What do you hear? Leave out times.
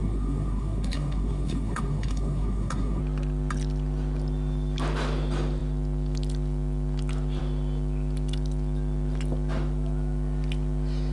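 Close-miked chewing and mouth sounds of a man eating rice and fish curry by hand: scattered soft clicks and smacks.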